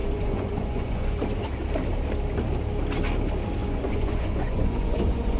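Boat's outboard motor running steadily, a low rumble with a faint engine tone, mixed with wind and water against the hull. A few short clicks stand out, one about two and a half seconds in and one near the end.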